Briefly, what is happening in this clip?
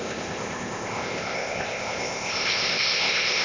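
Steady hiss of a large iron wok of curry cooking over a gas burner fed from a cylinder, swelling louder a few times.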